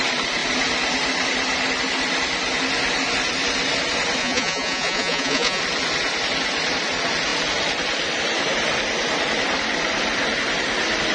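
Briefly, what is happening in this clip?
Band sawmill running steadily with a constant high machine whine as slabs are cut.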